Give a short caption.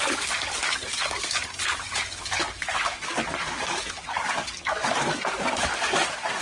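A dog splashing and paddling through a shallow trickling stream, with irregular splashes and patters of water.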